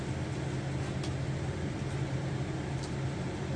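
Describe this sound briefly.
Newspaper and a plastic bag rustling as glass pieces are unwrapped by hand, over a steady low hum.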